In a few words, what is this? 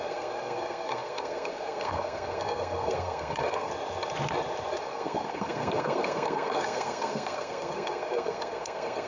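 machine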